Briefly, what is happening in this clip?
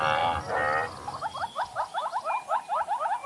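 Cape buffalo lowing: about three deep, drawn-out calls, after a few sharp knocks as the animals jostle.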